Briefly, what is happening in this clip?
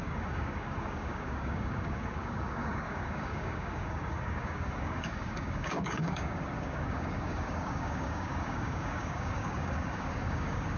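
Steady low rumble of a running vehicle engine.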